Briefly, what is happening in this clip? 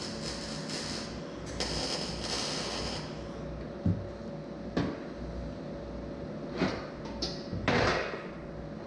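Arc welder tack-welding a steel frame.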